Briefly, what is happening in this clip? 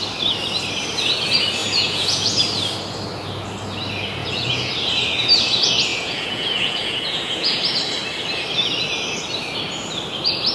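Morning chorus of several songbirds, faint.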